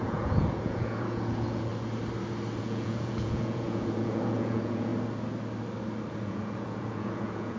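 Cessna 208B Grand Caravan's single turboprop engine and propeller droning steadily as it approaches to land, a low even hum. A brief low thump comes under half a second in.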